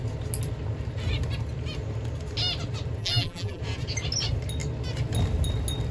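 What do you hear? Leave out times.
A small flock of zebra finches and society finches calling, with many short chirps and nasal beeps.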